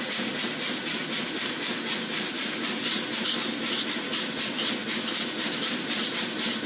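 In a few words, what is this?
power hammer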